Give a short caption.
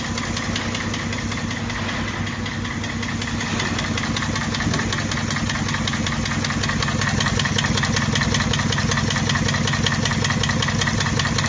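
Automatic pearl riveting machine running: a steady buzz of its vibratory nail feeder under a dense, rapid mechanical clatter, continuous with no break.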